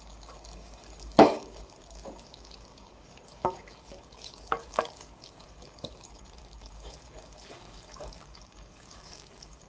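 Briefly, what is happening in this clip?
Wooden spatula stirring wet sprouted moth beans and coconut-onion paste in a kadhai.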